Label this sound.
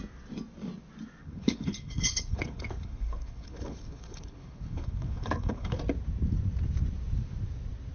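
kindling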